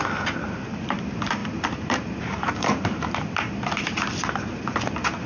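Clear plastic blister packaging being handled and opened, crinkling with a run of irregular sharp crackles and clicks.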